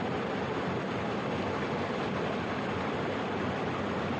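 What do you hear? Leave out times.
Shallow rocky river rushing over stones close to the microphone, a steady even water noise.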